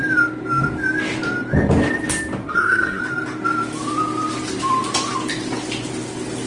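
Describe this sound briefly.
Whistling.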